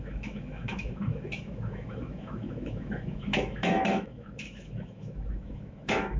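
Metal spatula scraping and knocking against a steel wok as fried rice is stir-fried and tossed, with a few sharp clanks, loudest about three and a half seconds in and again about six seconds in, over a steady low rumble.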